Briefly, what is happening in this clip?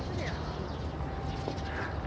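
Steady low background noise of an outdoor scene.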